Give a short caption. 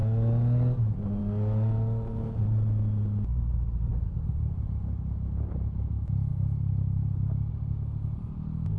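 Yamaha Tracer 900 GT's 847 cc inline-three engine with an Akrapovic exhaust under way. It pulls through a few short rises early.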